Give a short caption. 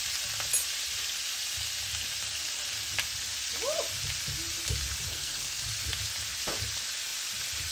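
Lamb chops sizzling steadily as they fry in a pan after being turned over, with a few sharp clicks and some low knocks over the sizzle.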